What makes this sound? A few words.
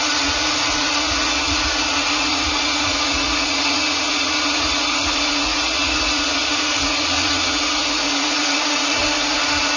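blower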